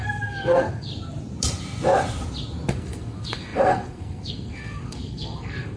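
A dog barking three times, about a second and a half apart, with two sharp clicks of a hand trowel striking stones in the soil in between.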